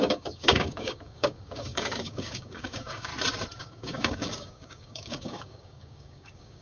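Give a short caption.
Woven bamboo window shutter being pushed up and propped open with a stick.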